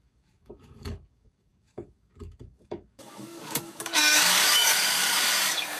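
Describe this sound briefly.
Scattered short clicks and knocks of 3D-printed plastic and wooden parts being handled and fitted together.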